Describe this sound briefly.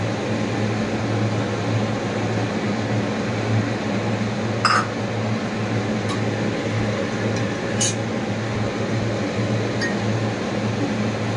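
Sliced onions frying in oil in a frying pan, stirred with a metal spatula that scrapes and taps the pan, over a steady low hum.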